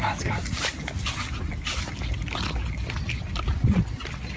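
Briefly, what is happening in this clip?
Light jingling and scattered clicks of a small dog's leash and collar hardware as it walks on a leash, over a low steady rumble.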